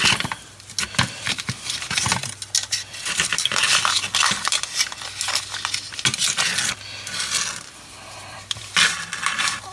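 Irregular small clicks, taps and rustling of hands handling a replacement phone battery, its wires and the plastic earcup of opened wireless headphones, over a faint steady low hum.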